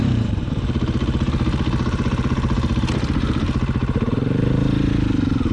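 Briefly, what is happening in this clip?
A 450 dirt bike's single-cylinder four-stroke engine running under way, its revs rising and falling several times with the throttle.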